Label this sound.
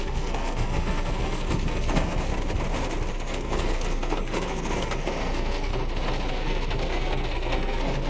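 vehicle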